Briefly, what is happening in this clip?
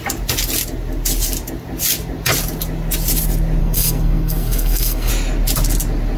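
Metal tongs clicking and scraping on a foil-lined baking sheet as breaded chicken nugget pieces are turned over one by one.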